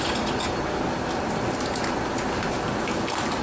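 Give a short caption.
A canning jar lifter clicking and clinking against glass jars and the steel canner pot as jars of jam are lifted out of the water bath. A few sharp clicks.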